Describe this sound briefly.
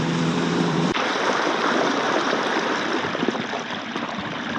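Dinghy outboard motor running steadily with a hum of several tones.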